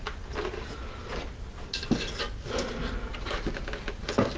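A steel helmet shell and its liner being handled: scattered light metallic clicks and taps, with a sharper click about two seconds in and a louder knock near the end.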